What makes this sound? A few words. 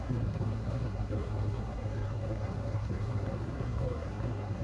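diesel locomotive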